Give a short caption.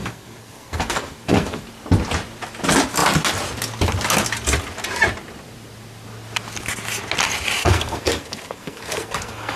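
Irregular knocks and thuds of footsteps on bare wooden floorboards in a small cabin room, with scuffing and knocking of handled fittings; some knocks are sharp and loud.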